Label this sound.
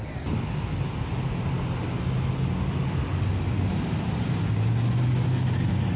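car engine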